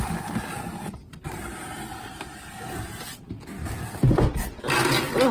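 Cardboard shipping box being handled: scraping and rustling of the cardboard with scattered knocks, and one loud thump about four seconds in.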